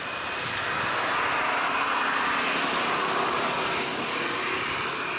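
Distant engine noise of something passing, swelling to a peak about two seconds in and then fading.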